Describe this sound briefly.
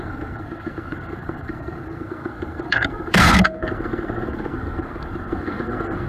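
Dirt bike engine running steadily while riding a rocky trail.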